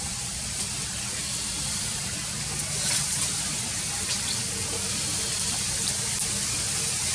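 Steady outdoor background noise: a low rumble under an even hiss, with a few faint ticks about three, four and six seconds in.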